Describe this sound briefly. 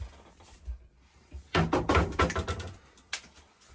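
Someone rummaging at a bathroom vanity.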